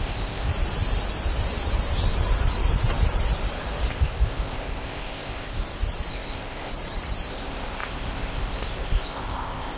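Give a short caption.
High-pitched insect chorus.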